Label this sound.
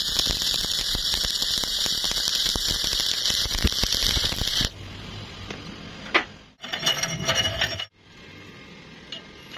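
welding arc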